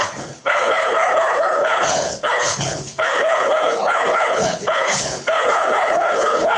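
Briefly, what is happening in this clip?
A dog barking and yapping loudly and almost without pause, in long runs broken by only short gaps.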